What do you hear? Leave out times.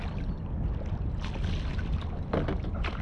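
Large bluefish thrashing and splashing at the surface beside a boat in several irregular bursts, over a steady low wind rumble on the microphone.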